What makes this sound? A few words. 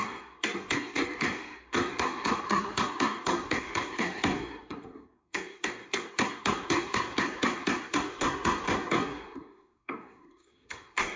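hammer and chisel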